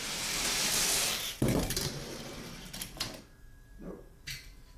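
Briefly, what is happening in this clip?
Hot Wheels die-cast toy car rolling down a track with a rising rushing noise.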